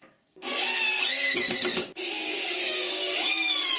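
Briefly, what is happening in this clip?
Makita cordless drill driving screws into wooden spacers: the motor whines, rising and falling in pitch as the trigger is eased and squeezed.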